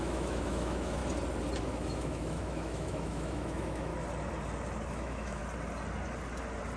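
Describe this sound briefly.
A tractor and an Oxbo BH100 bean harvester hitched to it run steadily, giving a continuous loud machinery noise over a low hum.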